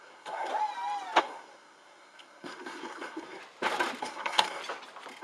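Hydraulic lowrider suspension of a 1993 Cadillac Fleetwood being worked: a wavering squeak about a second in, then irregular clacks and clunks as the car's corners are raised and dropped, the loudest knock near the end.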